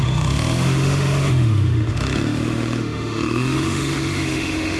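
ATV engine revving up and down as it is ridden, its pitch rising and falling every second or two. Loose gravel crunches underfoot near the start.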